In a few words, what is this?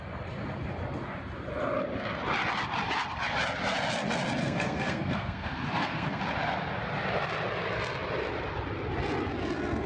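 jet aircraft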